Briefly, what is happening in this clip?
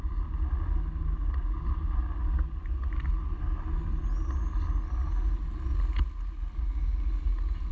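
Wind buffeting and road rumble on the microphone of a handlebar-mounted camera on a moving bicycle, steady throughout, with a few short knocks from bumps in the road surface.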